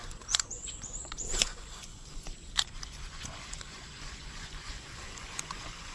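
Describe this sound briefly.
Sharp clicks and taps of a baitcasting rod and reel being handled while casting and retrieving, about ten of them at irregular intervals, over a steady low outdoor rumble.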